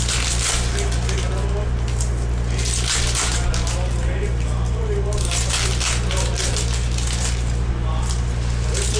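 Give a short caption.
Trading cards being handled on a table.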